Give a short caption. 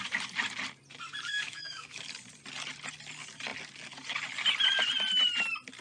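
Soapy water swishing and slopping as a plastic spatula stirs it in a plastic basin.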